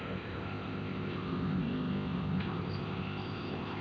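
Philippine National Railways diesel train's engine running steadily, a low hum that grows a little louder about a second in.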